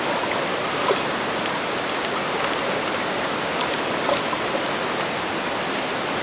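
Underwater ambience recorded by a submerged camera over a rocky reef: a steady faint hiss with a few scattered faint clicks.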